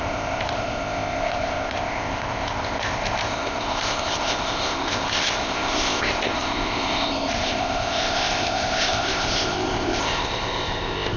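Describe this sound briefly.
Electric motor of a ProBoat BlackJack 9-inch RC boat running at steady throttle with a steady whine while it pushes a disabled boat, with a few faint clicks.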